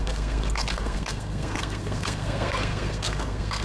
Soundscapes > Urban
20251024 GranVia Walking Nature Cars Energetic
Walking, Energetic, Cars, Nature